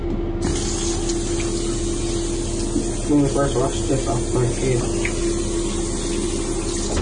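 Bathroom sink tap running steadily into the basin. It is turned on about half a second in and off near the end.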